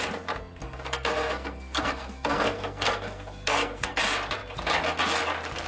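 Corrugated plastic drain hose being pulled out from inside a front-loading washer, scraping and rubbing against the machine in a string of irregular bursts.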